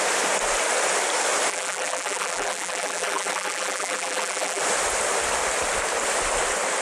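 Shallow stream rushing over stones in a riffle: a steady, even rush of water.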